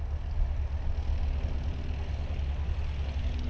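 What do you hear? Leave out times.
Single-engine pusher propeller light aircraft (Rutan Long-EZ) droning overhead.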